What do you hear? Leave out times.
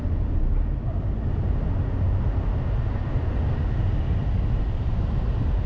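Steady low rumble of road and wind noise from a car driving along city streets.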